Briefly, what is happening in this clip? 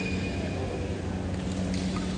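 Badminton rally.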